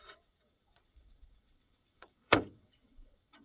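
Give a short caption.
Scattered, irregular clicks and knocks.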